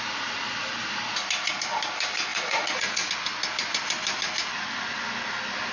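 Handheld metal flour sieve tapped over and over to sift flour: a quick run of about twenty sharp clicks, some six a second, starting about one and a half seconds in and stopping near the five-second mark.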